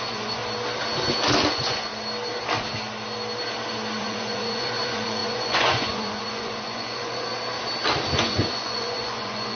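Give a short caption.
Bissell upright vacuum cleaner running on carpet with a steady motor hum and a thin high whine.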